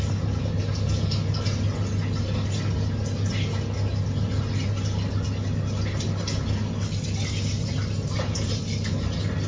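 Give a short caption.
Kitchen work sounds.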